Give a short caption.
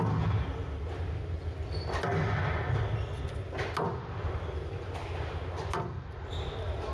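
Squash rally.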